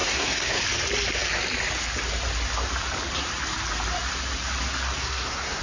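Steady hiss of water with a low rumble underneath.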